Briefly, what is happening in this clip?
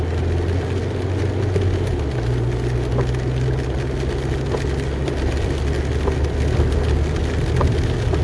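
A car driving on a wet road, heard from inside the cabin: a steady low engine drone over tyre and road noise.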